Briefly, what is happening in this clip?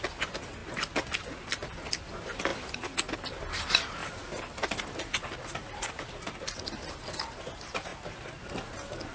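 A person chewing a mouthful of rice and stir-fried cured pork with bamboo shoots, close-miked.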